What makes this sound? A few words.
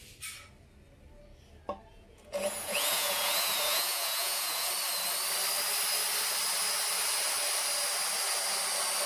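electric drill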